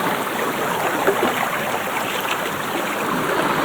Waves at black beach Kambia, Santorini, Grecja - (53) BI Waves at Black beach
Binaural recording of waves at black beach of Kambia.
ZoomH2n, Roland CS-10EM